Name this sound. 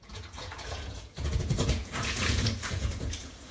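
pouring liquid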